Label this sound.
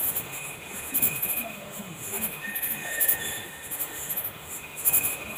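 crickets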